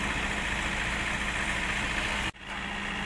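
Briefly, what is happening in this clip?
Kobelco SK50 mini excavator's diesel engine idling steadily.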